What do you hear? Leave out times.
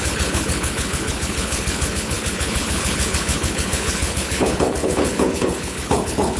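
An engine running steadily with a fast, even putter.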